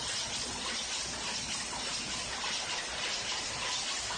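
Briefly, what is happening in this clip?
Soft-pack cigarette packing machine running at full production speed: a loud, steady, very fast mechanical clatter with a hiss.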